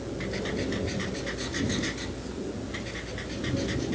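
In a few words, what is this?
marker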